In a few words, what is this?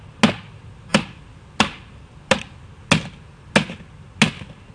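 metal tool strikes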